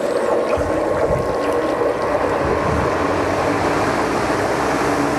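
Large industrial drum fan running steadily with a constant whirring hum, and a low rumble coming in about half a second in.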